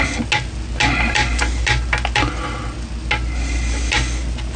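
Tape being peeled and unwound from soldered fan wires: a string of about eight irregular sharp clicks and crackles over a low steady hum.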